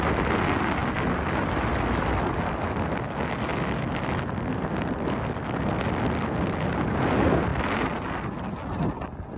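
Wind buffeting the microphone, with a low engine rumble beneath it; the noise eases off near the end.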